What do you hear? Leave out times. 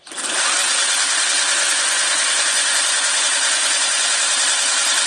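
Converted McLane reel mower's twin CIM electric motors and AndyMark gearbox spinning the reel cylinder as it cuts grass: a steady whirring whine.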